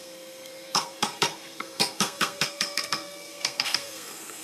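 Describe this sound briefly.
Workshop sounds: a steady machine hum throughout.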